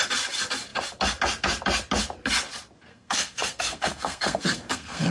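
A dry paint brush scrubbing back and forth over rough wooden planks in quick strokes, several a second, with a brief pause a little past the midpoint. This is dry brushing paint onto a weathered plank sign.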